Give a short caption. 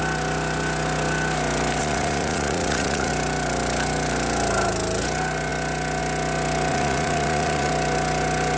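Log splitter's small gas engine and hydraulic pump running steadily.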